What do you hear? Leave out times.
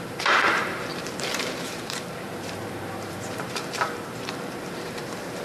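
Thin plastic bag crinkling and rustling as hands roll a fresh spring roll inside it.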